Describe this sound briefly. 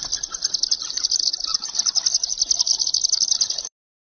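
A brood of baby chicks peeping, many fast high-pitched cheeps at once.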